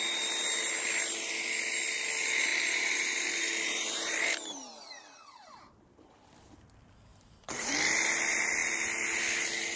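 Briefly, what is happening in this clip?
Pressure washer motor running with the hiss of a foam cannon spraying soap foam.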